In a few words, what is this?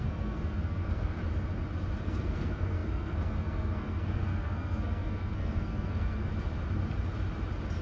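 bus engine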